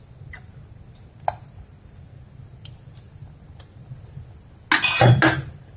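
Kitchen things being handled after pouring coconut oil into the stew pot: a few faint clicks, then a short clatter of knocks about four and a half seconds in.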